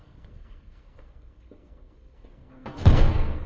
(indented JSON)
{
  "title": "Bibliothek des Zentrums für Antisemitismusforschung @ TU Berlin - Enter Bib des Zentrums für Antisemitismusforschung",
  "date": "2022-03-09 13:20:00",
  "latitude": "52.51",
  "longitude": "13.32",
  "altitude": "40",
  "timezone": "Europe/Berlin"
}